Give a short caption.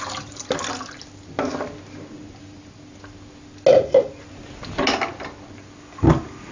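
Chicken stock sloshing in a wok as the vegetables are stirred through it with a spatula-spoon, with the spatula scraping and knocking against the pan a few times.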